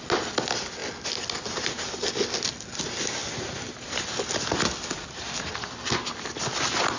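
A nylon trail gaiter being fitted to a hiking shoe by hand: faint fabric rustling with scattered sharp clicks as the lace loop and front hook are worked into place.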